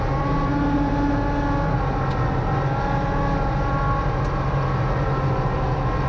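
Kubota LX2610 compact tractor's three-cylinder diesel engine running steadily under load, heard from inside the cab, as the tractor reverses pushing snow with its rear blade.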